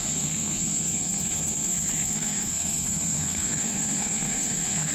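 Steady, high-pitched drone of an insect chorus, unbroken throughout, with a few faint brief chirps.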